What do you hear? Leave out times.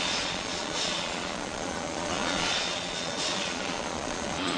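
Hot spring-coiling machinery running in a spring works.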